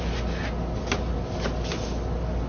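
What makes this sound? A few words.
paper sleeve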